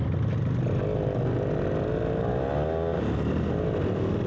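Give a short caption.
Motorcycle engine running at a steady speed.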